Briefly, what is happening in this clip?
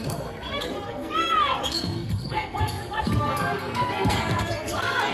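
Basketball game on a hardwood gym floor: the ball bouncing and sneakers squeaking in short sharp chirps as players run the court, over spectators' voices echoing in the gym.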